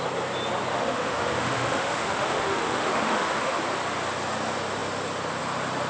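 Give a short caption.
Car engines idling with a low steady hum that shifts in pitch now and then, under the chatter of a crowd.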